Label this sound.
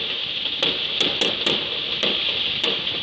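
fireworks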